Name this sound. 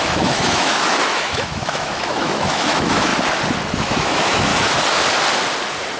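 ocean waves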